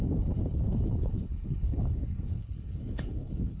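Low rumbling noise on the microphone of a camera worn against the body, with a single sharp click about three seconds in.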